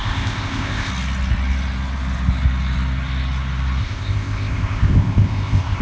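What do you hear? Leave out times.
Distant farm tractor engine running steadily, a low even drone, with occasional low thumps.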